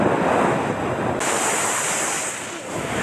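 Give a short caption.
Rushing, water-like noise of the sea heard underwater.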